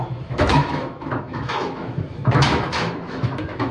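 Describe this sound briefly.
Foosball table in play: the hard ball cracking off the players' figures and the table walls in quick, irregular knocks.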